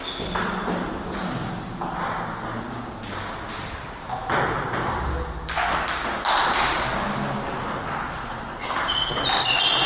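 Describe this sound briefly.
Table tennis rallies: the plastic ball clicking sharply off the rackets and bouncing on the table in quick, irregular exchanges.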